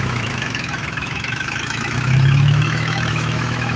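Farmtrac tractor's diesel engine running steadily under load while dragging a soil leveller through soft soil, briefly surging louder a little over two seconds in before settling back.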